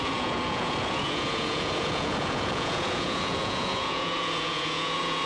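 Octocopter's electric motors and propellers humming in flight, several tones rising and falling gently together as the motor speeds change.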